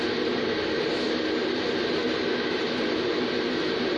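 Steady hiss with a low hum underneath: constant background room noise, with no distinct event.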